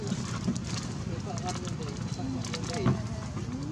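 Indistinct voices in the background over a steady low hum, with scattered crackles of a plastic snack bag being handled by a baby macaque.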